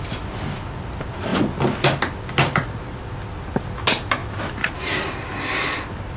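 A few light, irregular clicks and taps, with one sharper click about four and a half seconds in, over a faint background hiss.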